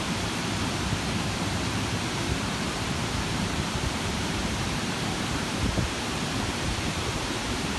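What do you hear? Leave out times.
Steady rushing hiss of water cascading down the terraced concrete steps of a large stepped fountain into its pool.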